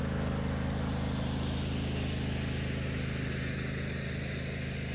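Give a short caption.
Riding lawn tractor's engine running steadily while it works a front blade over the gravel driveway.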